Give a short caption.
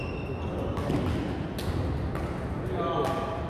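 Badminton rally in a large echoing hall.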